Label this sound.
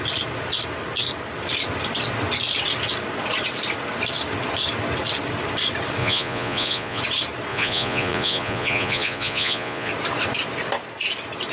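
spice grinder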